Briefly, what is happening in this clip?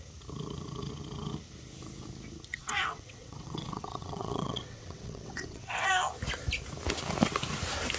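Domestic cat purring while being stroked.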